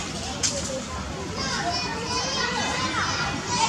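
Macaques screeching: a run of high, wavering, overlapping squeals starting about one and a half seconds in, over a background of outdoor noise.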